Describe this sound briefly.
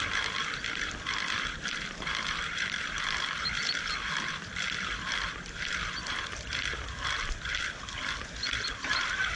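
Okuma PowerLiner Pro 8000 spinning reel being wound in steadily.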